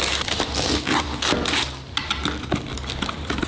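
Cardboard product box being opened by hand: the seal tearing and the flaps scraping and crackling, with scattered sharp clicks and taps.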